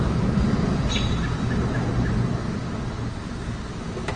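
A bird gives two short, high, falling chirps about a second and a half apart. Near the end come two sharp clicks.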